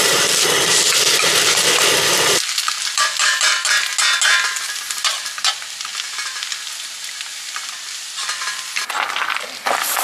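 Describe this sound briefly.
Egg fried rice sizzling in a wok over a gas burner.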